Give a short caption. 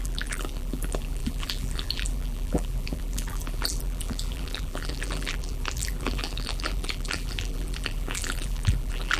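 Close-miked chewing of soft, creamy shrimp gratin, with many small wet mouth clicks. Chopsticks tap against the glass dish now and then.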